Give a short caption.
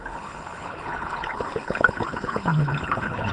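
Scuba regulator breathing underwater. Short hissing inhalations alternate with longer bubbling rushes of exhaled air, in a slow cycle of a few breaths.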